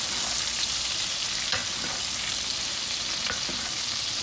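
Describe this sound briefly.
Steak frying in butter and oil in a cast-iron skillet, a steady sizzle.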